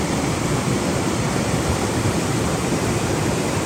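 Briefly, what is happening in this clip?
Steady rushing of a waterfall, an even, unbroken noise.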